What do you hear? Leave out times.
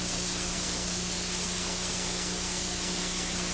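Steady recording hiss with a low electrical hum, the blank noise floor of an old transferred soundtrack.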